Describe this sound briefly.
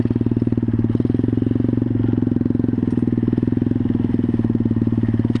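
A WPB 125cc pit bike's single-cylinder four-stroke engine running while riding along a dirt trail.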